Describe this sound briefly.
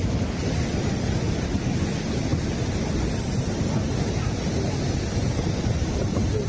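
Waterfall, its water rushing in a loud, steady, unbroken noise.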